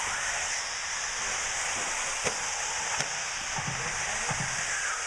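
Radio-controlled 1/8-scale off-road buggies running on an indoor dirt track: a steady high whirring hiss, with a couple of sharp clicks in the middle and two low thumps a little later.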